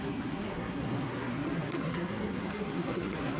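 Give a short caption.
Polti Cimex Eradicator dry-steam machine running in use.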